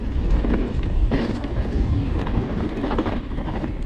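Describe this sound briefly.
Mountain bike rolling fast down a rocky dirt singletrack: a steady rush of knobby tyres on dirt, with frequent knocks and rattles from the bike as it hits rocks and bumps.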